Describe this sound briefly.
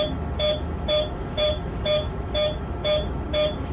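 Anaesthesia monitor beeping in time with the anaesthetised dog's pulse.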